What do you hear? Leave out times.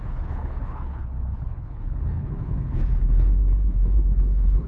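Tow truck driving, heard from a camera mounted on its bed.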